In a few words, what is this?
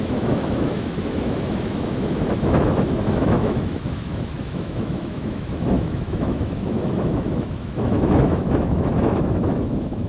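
wind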